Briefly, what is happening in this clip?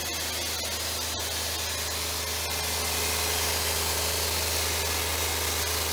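Atlas Copco XAS37 portable air compressor's diesel engine running steadily, a low even drone with a hiss on top.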